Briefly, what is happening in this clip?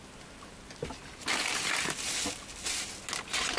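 Irregular handling noises: rustling and crinkling in stretches, with scattered light clicks, clinks and knocks.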